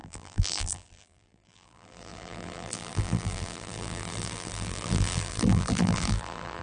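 A person climbing out through the rear window of a pickup truck canopy: rustling of bedding and clothing, with a few heavy thumps against the truck bed and canopy, the loudest about five and a half seconds in. A short sharp sound comes about half a second in.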